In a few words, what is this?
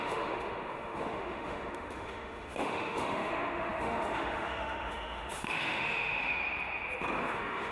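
tennis racket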